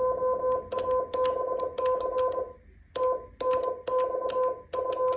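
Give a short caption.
Morse code sent with a small wooden paddle key: a single steady mid-pitched sidetone beeping on and off in dots and dashes, with the paddle levers clicking at each stroke.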